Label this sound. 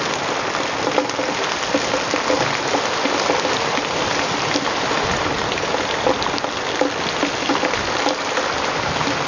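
rain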